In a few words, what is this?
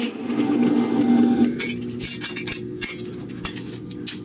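drill press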